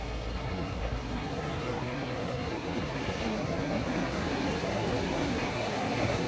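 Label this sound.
hall ambience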